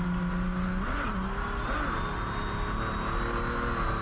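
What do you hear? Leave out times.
Big-turbo Mercedes W124 300TD OM606 straight-six diesel running 43 psi of boost, heard from inside the cabin while driving. The engine holds a steady drone. A high turbo whine rises in long glides and drops back several times as the throttle is worked.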